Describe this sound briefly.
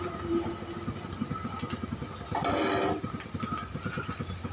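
Steel spatula knocking and scraping on a flat griddle pan as a folded bread omelette is turned.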